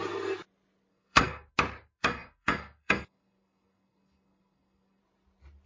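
A bench machine's motor runs with a twist drill spinning in its chuck, then cuts off suddenly within the first second. Then come five sharp knocks, about two a second, each ringing briefly.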